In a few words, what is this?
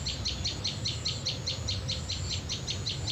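chirping animal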